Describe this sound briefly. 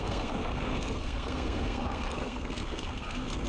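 Mountain bike rolling along a dry gravel dirt trail: steady tyre noise on loose ground with scattered small knocks and rattles, and wind rumble on the helmet camera's microphone.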